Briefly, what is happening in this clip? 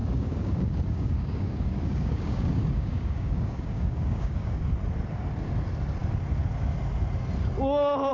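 Wind rushing over the microphone on a Yamaha sport bike at about 110 km/h in high gear.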